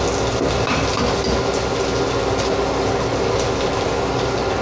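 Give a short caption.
A wooden spatula knocking and scraping against a non-stick wok at irregular intervals.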